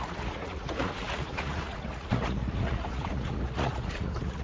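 Wind buffeting the microphone as a steady low rumble, with faint, indistinct voices of people around. The sound cuts out for an instant near the end.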